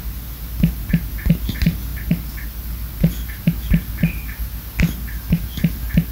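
Typing on a smartphone's on-screen keyboard: about fifteen soft taps in short runs of two or three a second, with brief pauses between words.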